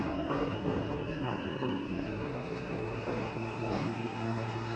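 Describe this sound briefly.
R160A subway train with Alstom propulsion pulling into a station. Dense rumbling and rattling of wheels on track, with a steady high whine that steps down in pitch as it slows.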